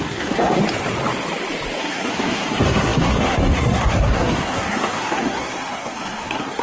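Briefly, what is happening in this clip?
River water rushing over a shallow riffle as a kayak drifts through it.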